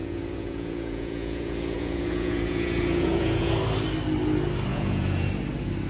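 A motor vehicle's engine passing by, growing louder through the middle and then fading.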